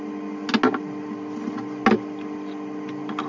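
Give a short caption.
Metal parts of a smog pump being handled and fitted during reassembly: scattered sharp clicks and taps.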